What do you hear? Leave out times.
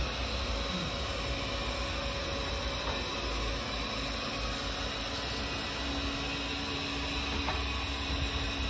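Hobot window-cleaning robot's suction fan running steadily with a constant whine as the robot crawls over the glass.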